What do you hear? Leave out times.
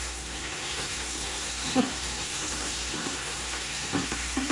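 Pieces of catfish frying in hot oil in a pan, sizzling steadily and growing louder as they are stirred with a wooden spatula.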